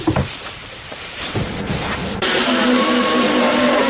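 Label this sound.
circular saw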